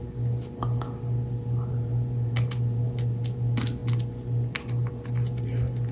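Scattered light clicks and taps of a small screwdriver and tiny screws being handled while a smartphone is taken apart, with a quick cluster of clicks a little under halfway through. A steady low hum runs underneath.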